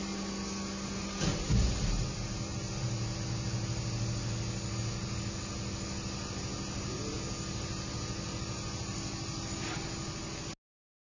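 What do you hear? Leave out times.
Machinery running with a steady hum and hiss.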